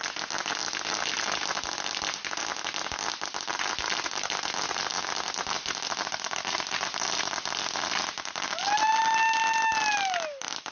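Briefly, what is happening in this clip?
A 2,000-round firecracker string going off on the ground as a long, unbroken crackle of rapid pops.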